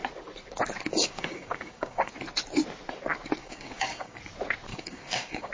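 Close-up mouth sounds of people eating noodles: chewing and biting with irregular short clicks and crackles, the sharpest one about five seconds in.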